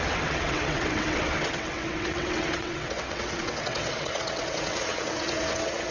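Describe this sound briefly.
KATO N-scale 731 series model train running past on its track: a steady small-motor whine with light clicking of the wheels over the rail joints.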